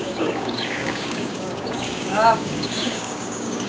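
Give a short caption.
Water trickling and lapping in a backyard above-ground pool.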